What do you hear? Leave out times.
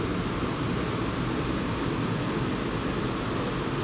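Steady rushing of river water flowing beneath the bridge arches, an even noise with no breaks.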